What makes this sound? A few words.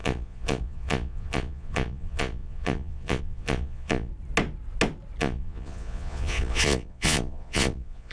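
hammer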